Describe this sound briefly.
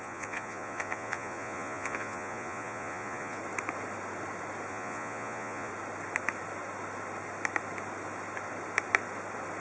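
Nokia 1100 keypad being pressed while typing a text message with predictive text.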